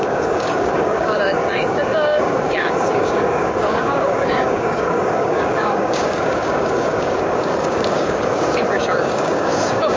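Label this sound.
camp stove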